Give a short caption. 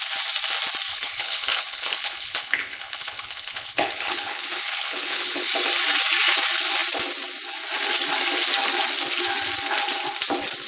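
Mustard seeds and urad dal in hot sesame oil giving a few scattered pops.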